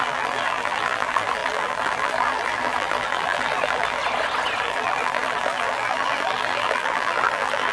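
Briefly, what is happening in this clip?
A stream flowing steadily, a continuous rush and trickle of running water.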